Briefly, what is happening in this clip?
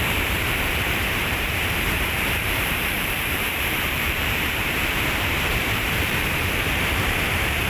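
Loud, steady rush of a large waterfall: water pouring through a dam channel past concrete walls, throwing up heavy spray.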